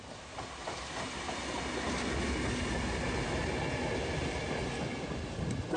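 Two diesel locomotives running light pass close by: engines running and wheels rolling on the rails, the sound growing louder as they come past. Near the end a locomotive horn gives a short blast, the loudest sound.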